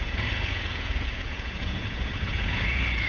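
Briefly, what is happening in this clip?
Honda Grom's 125 cc single-cylinder engine running steadily as the motorcycle rolls at low speed.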